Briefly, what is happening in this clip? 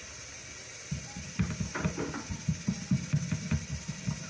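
Hands folding and patting oiled msemen dough on a tray: a few separate knocks early.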